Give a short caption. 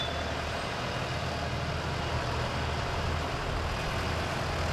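A column of farm tractors passing, their diesel engines running steadily.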